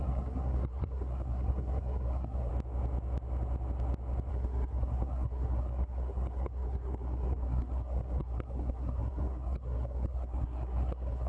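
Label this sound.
diesel locomotive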